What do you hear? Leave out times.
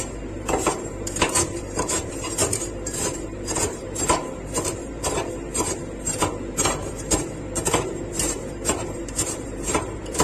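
Two metal spatulas chopping and scraping crispy wheat pieces on the steel cold plate of a rolled ice cream pan.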